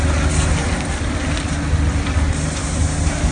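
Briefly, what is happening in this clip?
A steady low mechanical rumble with a faint, steady hum above it.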